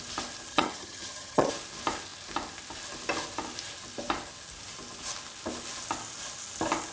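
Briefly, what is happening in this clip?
Chopped okra sautéing in a pan.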